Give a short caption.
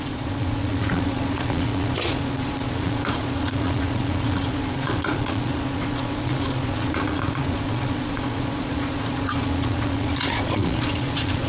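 Small metal parts of a Rolleiflex Automat camera clicking and tapping as fingers handle the focus-knob end of its focusing shaft: irregular light clicks scattered throughout.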